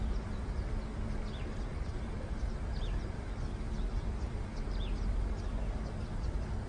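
Wind rumbling on the microphone, with a small bird giving short, high, falling chirps about once a second.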